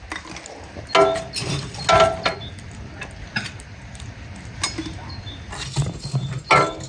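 Long metal fire tongs clinking against an iron firebox as glowing coals are picked up to fuel a samovar. A handful of sharp metallic clinks that ring briefly, the loudest about a second in, again a second later and near six and a half seconds in.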